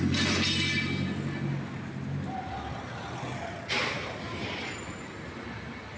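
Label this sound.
vehicle engine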